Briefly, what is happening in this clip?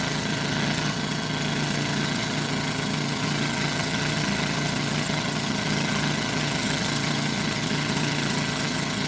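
A small engine running steadily at a constant speed, with a rapid, even chugging.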